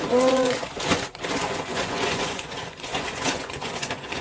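Packaging crinkling and rustling as hands rummage through a large bag of squishy toys.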